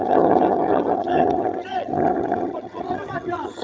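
Footballers shouting during a match, calls coming and going over a steady hum that stops about three seconds in, with a brief loud rush near the end.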